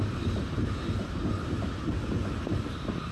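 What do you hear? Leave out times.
Trains passing close by, wheels clattering over the rails.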